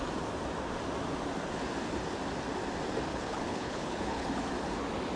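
Steady rush of fast, turbulent river water pouring over and below a low concrete dam.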